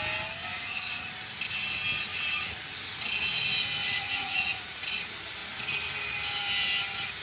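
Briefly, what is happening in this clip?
Electric angle grinder with a cut-off disc cutting through sheet steel.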